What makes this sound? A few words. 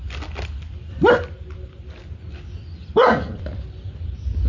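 dog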